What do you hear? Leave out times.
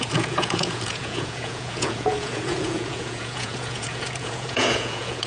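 Sandpaper rustling and crinkling as it is folded and pressed around a small wooden pocket sanding block, with light taps and clicks of handling.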